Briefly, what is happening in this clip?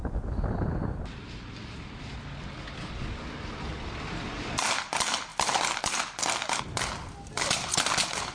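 A low rumble.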